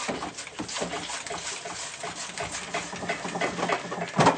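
A keg of cold beer being shaken by hand to force-carbonate it at 30 psi: irregular knocking and sloshing, with a louder knock near the end. Shaking dissolves the headspace CO2 into the beer, so more gas flows in through the line.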